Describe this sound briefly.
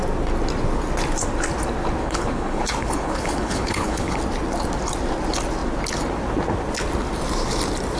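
Close-miked eating: a person chewing and biting food from a platter of fried tofu, pork and fresh herbs, with many scattered small crunches and mouth clicks.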